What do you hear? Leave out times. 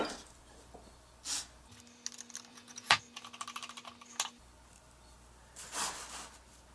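Steel and cast-iron parts of a Stanley 4C hand plane clink, knock and scrape as the plane is assembled.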